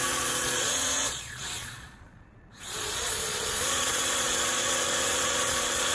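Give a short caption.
Toy quadcopter's small electric motors and propellers whirring at high speed.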